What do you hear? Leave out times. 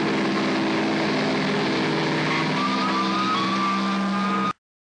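Doom metal band's distorted electric guitars and bass holding one loud sustained chord.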